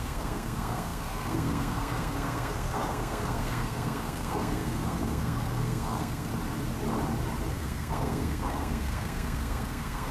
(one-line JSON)
{"title": "Maria Valeria Bridge, Sturovo-Esztergom, Traffic", "latitude": "47.80", "longitude": "18.73", "altitude": "101", "timezone": "GMT+1"}